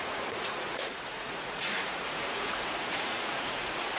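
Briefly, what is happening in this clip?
Steady hiss of ocean surf washing below, with a few sharp knocks over it.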